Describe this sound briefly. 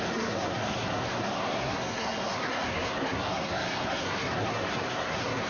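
Fast-flowing floodwater of a swollen river rushing loudly and steadily around a collapsed building.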